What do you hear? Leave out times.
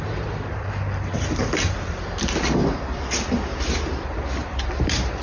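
Footsteps and small knocks of someone moving through a room with litter on the floor: a few separate short knocks and creaks.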